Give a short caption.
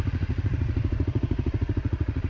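Dirt bike engine running at low, steady revs as the bike is ridden slowly over a rough, rocky trail, with occasional knocks and clatter.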